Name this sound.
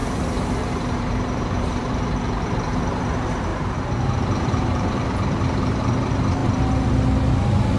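bus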